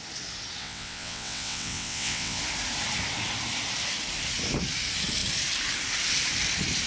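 Car tyres hissing on a rain-soaked road as cars drive past. The hiss builds steadily as a car comes close, with wind rumbling on the microphone.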